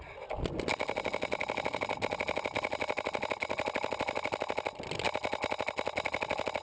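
Clone GT paintball marker firing rapid continuous strings, more than ten shots a second, starting about half a second in with a short break a little past the middle.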